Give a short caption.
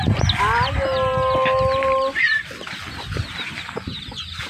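Free-range chickens.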